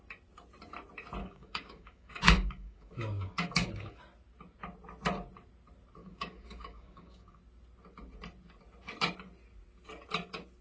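Irregular plastic clicks and knocks as a black plastic handle adapter is handled and pushed onto the stem of a Moen shower valve cartridge, with one sharper knock about two and a half seconds in.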